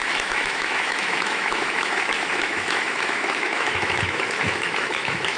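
Audience applauding, the clapping easing off a little near the end.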